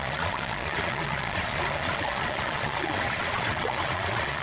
Sound effects > Natural elements and explosions
iPhone 16 stereo recording of creek